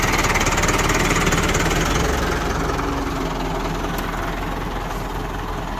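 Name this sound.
tractor engine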